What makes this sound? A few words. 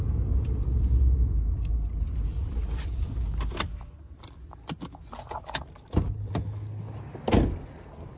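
pickup truck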